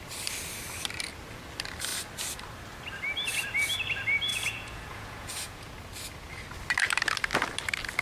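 Krylon aerosol spray-paint can hissing in short bursts, the longest about a second near the start. A bird chirps in a quick series about three seconds in, and footsteps crunch on dry leaves near the end, the loudest sound.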